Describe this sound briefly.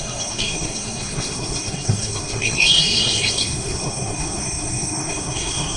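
Steady high-pitched insect chorus in a marsh at dusk, with scattered bird calls.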